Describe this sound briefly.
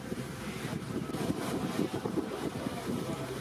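Steady wind rushing over the microphone aboard an open-sided boat under way across open water, with the low rumble of the boat's passage.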